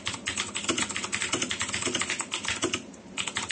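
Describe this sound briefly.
Continuous fast typing on a Royal Kludge RK61 60% mechanical keyboard: a dense run of quick key clicks, with a few brief pauses.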